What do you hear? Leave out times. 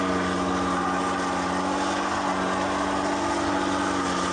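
Tatra 813 8x8 trial truck's diesel engine labouring under heavy load at steady revs as it climbs a steep bank.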